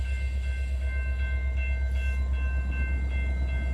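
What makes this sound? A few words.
diesel locomotive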